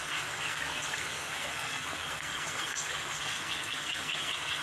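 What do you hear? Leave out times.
Forest field recording.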